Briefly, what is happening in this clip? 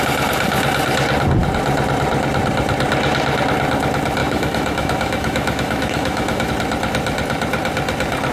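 Small homemade two-cylinder double-acting steam engine running steadily, a fast even mechanical beat.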